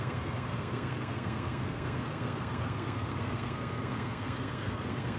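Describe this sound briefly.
Steady engine noise of an off-road 4x4 crawling at low speed over rock ledges, holding an even level with no revving.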